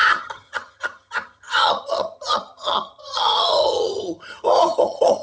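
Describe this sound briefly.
A person laughing hard in a long run of short, quick bursts.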